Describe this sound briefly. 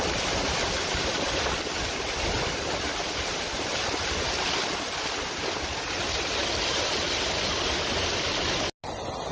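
Steady rushing noise of a heavy rainstorm with strong wind, wind buffeting the microphone.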